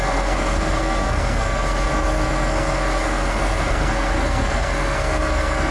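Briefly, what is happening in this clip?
Truck-mounted concrete boom pump and concrete mixer truck running while concrete is pumped into a foundation: a steady loud diesel drone with held, slightly wavering whining tones from the machinery.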